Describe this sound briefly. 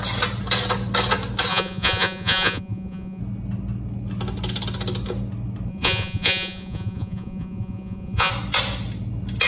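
Ratchet wrench clicking in quick runs as bolts holding the starter fan shroud on a Briggs & Stratton engine are turned, with a few louder sharp metal clicks between the runs. A steady low hum sits underneath.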